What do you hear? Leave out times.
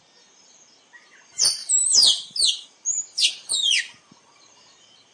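Tree squirrel calling.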